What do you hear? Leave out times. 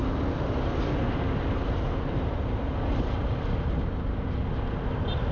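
Motorcycle engine running at a steady speed while riding, with heavy wind rumble on the microphone.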